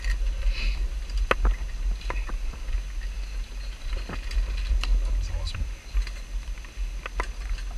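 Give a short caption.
A steady low rumble on the helmet camera's microphone, with scattered light metallic clicks and clinks of zipline harness gear and carabiners.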